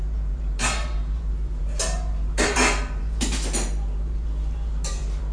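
A stainless-steel plate lid clinking against an iron kadhai as it is pried off with a knife and set down on the stove, about six short metallic clinks, over a steady low hum.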